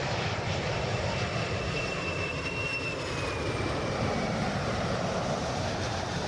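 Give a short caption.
Boeing 747-400 on final approach, its four turbofan engines running in a steady jet roar at landing power.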